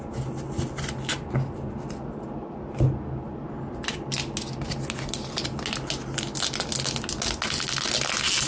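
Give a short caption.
Foil wrapper of a 2020 Select AFL Footy Stars trading-card pack being torn open and crinkled by hand.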